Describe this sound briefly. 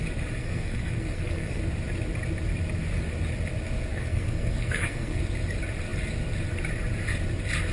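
Underwater pool ambience heard through a submerged camera: a steady low rumble with faint hiss, broken by a few scattered soft clicks.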